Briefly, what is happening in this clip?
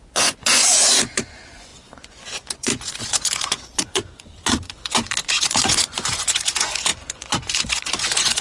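Protective tape being peeled off a new car's trim: a run of short, crackling rips and clicks.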